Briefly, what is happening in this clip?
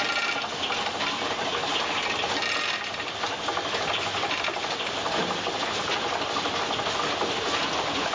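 Steam-powered sawmill running: a steady hiss of steam over the mechanical noise of the steam engine and the saw carriage.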